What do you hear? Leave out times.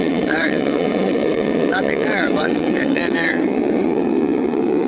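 Propane burner of a Devil Forge melting furnace running, a loud steady rush that the owner likens to a jet engine.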